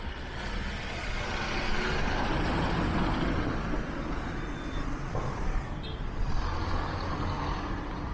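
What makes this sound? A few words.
traffic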